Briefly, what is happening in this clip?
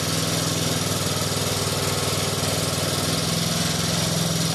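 Kohler Command CH16S single-cylinder engine on a Cub Cadet 2166 garden tractor, running steadily on its newly fitted ignition module.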